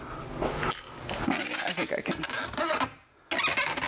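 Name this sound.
handling noise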